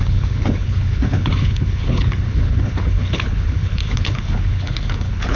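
Metal fork clicking and scraping against a plastic plate in short irregular strokes, over a steady low rumble.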